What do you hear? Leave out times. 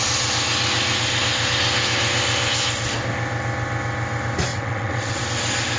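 CNC plasma cutter torch cutting steel plate: a steady hiss from the arc over a low hum.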